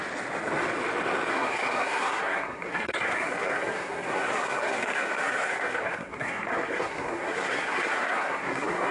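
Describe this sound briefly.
Skis scraping and carving on firm, hard-packed snow, swelling and easing with each turn, mixed with wind rushing over a helmet-mounted microphone.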